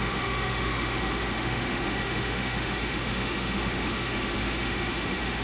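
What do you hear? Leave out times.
Steady mechanical hum with a constant whine, from a powered-up Hwacheon CUTEX 240 SMC CNC lathe standing idle.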